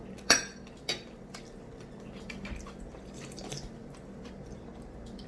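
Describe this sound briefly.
Small clicks and knocks of a soda can being handled and drunk from.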